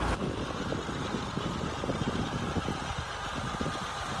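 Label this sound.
tractor engine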